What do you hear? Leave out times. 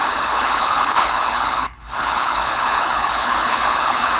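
Degen DE1103 shortwave receiver hissing with static on 11780 kHz AM, the station lost in the noise. The Tecsun AN-48X active loop is peaked at its best setting, yet reception is still next to impossible.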